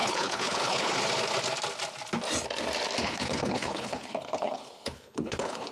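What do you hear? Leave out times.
Ice clattering and cracking as it is knocked out of homemade ice-maker containers and dumped into a bucket. It comes in three long runs.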